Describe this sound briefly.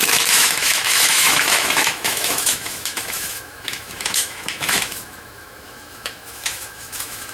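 Crinkling of a spaghetti package and rattling of dry spaghetti strands as they are tipped out into a pan of water.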